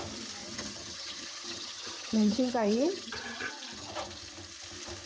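Sliced onions sizzling steadily as they fry in oil in a pan over a low flame.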